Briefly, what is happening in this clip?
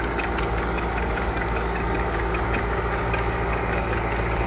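Farm tractor engine running steadily with an even, unchanging hum.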